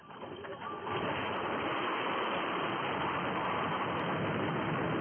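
A truck crashing off the road and tipping onto its side. A loud, continuous rough noise builds over the first second and holds until near the end.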